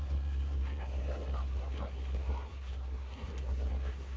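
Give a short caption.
Voices of a walking group talking in the background over a steady low rumble.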